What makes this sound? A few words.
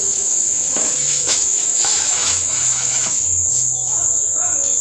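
cricket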